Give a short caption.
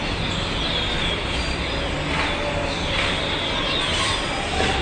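A flock of small birds chirping together in a continuous din, over a steady low background hum.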